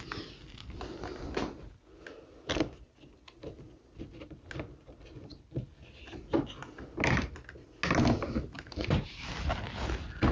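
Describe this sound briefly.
Plastic interior door trim panel being worked over the window sill and pressed onto a car door: scattered clicks and knocks of plastic against the door.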